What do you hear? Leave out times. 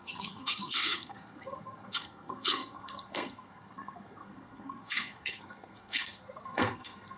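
Raw potato being pushed down a handheld multi-blade chips slicer, each stroke a short wet scrape as the blades cut through.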